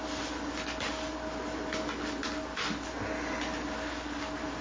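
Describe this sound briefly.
Scattered light clicks and knocks from a Smith snowboard helmet being handled and tried on.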